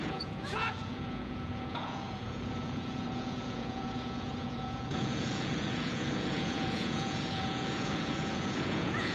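A steady low rumble with a faint held hum running through it, from a film soundtrack. A brief high vocal sound comes about half a second in, and the rumble changes character about five seconds in.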